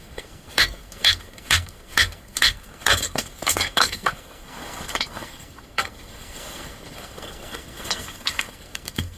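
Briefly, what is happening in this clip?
Knife being batoned with a wooden mallet through a stick of firewood on a stump to split kindling: sharp wooden knocks in quick runs of several, with short pauses between runs.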